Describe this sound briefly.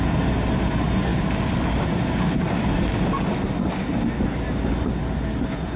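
SEPTA Kawasaki light rail vehicle moving slowly over curved street-track rails, a steady low rumble with scattered clicks and knocks.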